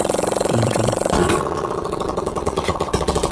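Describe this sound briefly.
Honda motorcycle's single-cylinder four-stroke engine idling with an even, rapid exhaust beat, freshly run after a cylinder-head rebuild.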